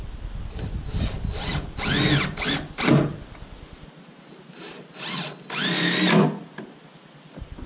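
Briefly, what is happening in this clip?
DeWalt 20V cordless drill driving screws into door hardware in several short bursts, each rising and falling in pitch as the trigger is squeezed and let go.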